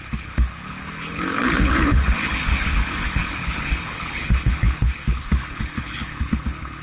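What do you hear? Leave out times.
Suzuki RM-Z450 four-stroke single-cylinder motocross engine on the move, revving up and backing off in several long surges as the bike is ridden over a rough dirt track. It is heard through a helmet-mounted GoPro, with many low thumps mixed in.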